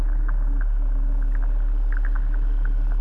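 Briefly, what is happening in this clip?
A loud, deep, steady drone with a low hum above it and faint crackling ticks scattered throughout, as in a dark ambient soundtrack.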